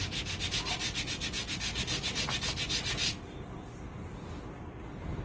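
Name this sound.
wax strip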